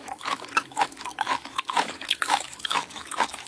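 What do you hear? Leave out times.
Close-miked chewing of raw coconut palm weevil larvae (coconut worms) dressed in fish sauce: a fast, dense run of mouth clicks and crunchy bites.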